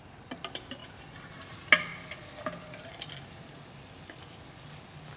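Small clinks and knocks as the cap of a liquid nitrogen dewar and a chilled end mill on its wire are handled, the loudest a sharp knock about one and a half seconds in that rings briefly. Under them is a faint steady sizzling hiss of liquid nitrogen boiling off.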